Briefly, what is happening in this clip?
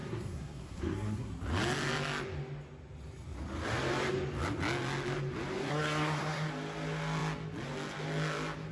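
Monster truck engine revving hard over and over.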